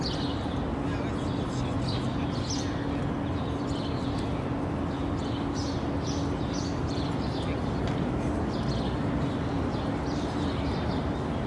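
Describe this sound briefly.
Steady outdoor ambience: a low murmur of people and a steady hum, with faint short high chirps scattered throughout.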